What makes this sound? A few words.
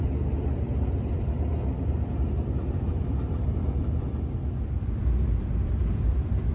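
race car engine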